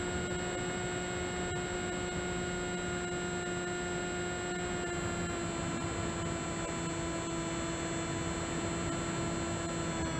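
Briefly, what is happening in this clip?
Electric motor and propeller of an FMS Red Dragonfly RC plane in flight, heard from a camera mounted on the plane: a steady whine over rushing air.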